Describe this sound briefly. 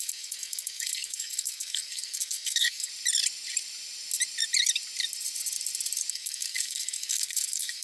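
Thin wire scraping and clicking against metal and plastic inside a microwave oven's base as it is pushed in to reach the jammed door-release latch: a run of small, irregular ticks and scratches.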